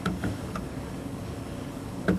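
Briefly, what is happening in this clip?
Scattered light clicks and taps, about nine at irregular spacing.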